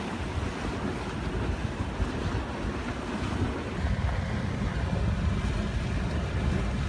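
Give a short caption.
Wind and water rushing past a sailboat moving under sail, with wind buffeting the microphone.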